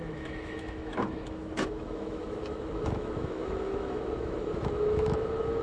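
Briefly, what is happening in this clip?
Car driving slowly, heard from inside through a dashcam: a steady engine and road hum with scattered clicks and knocks from the road surface and cabin.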